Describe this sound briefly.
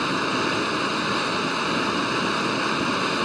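MSR Pocket Rocket gas canister stove burning under a titanium pot of water, an even, unbroken hiss of the flame. The stove is running below full output, not turned up to full.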